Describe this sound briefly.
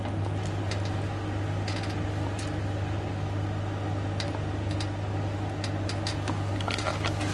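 Steady low hum with scattered small clicks and ticks of metal tweezers picking small bones out of a dried herring fillet.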